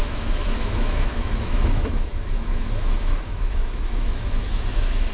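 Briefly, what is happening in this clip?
Car driving at a steady speed: a continuous low rumble of engine and road noise.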